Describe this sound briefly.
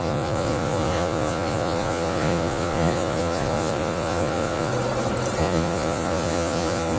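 Ribeye steaks sizzling steadily in butter in a cast iron skillet as they sear.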